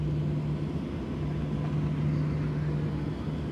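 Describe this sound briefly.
Steady cabin drone inside a Boeing 737-800 taxiing on its two CFM56 turbofan engines.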